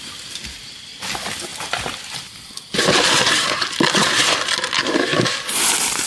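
Light crackling of dry leaves and twigs, then, about two and a half seconds in, a louder run of rattling and rustling as a hand scoops seed out of a cut-open plastic container.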